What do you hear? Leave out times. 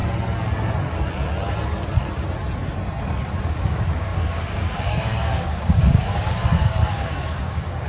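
Distant Airbus A320-family jet engines running on the runway, a steady rumble with a hiss above it, with wind gusting on the microphone.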